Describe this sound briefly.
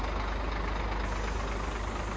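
Scania P380 tipper's diesel engine idling steadily.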